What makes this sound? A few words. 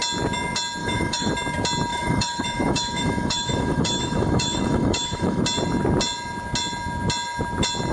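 crossing bell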